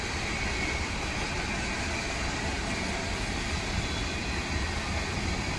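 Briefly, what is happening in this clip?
Freight train of tank cars and covered hoppers rolling past, a steady rumble of wheels on rail.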